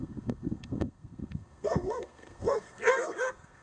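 A dog barking in a quick run of about six short, high yipping barks in the second half.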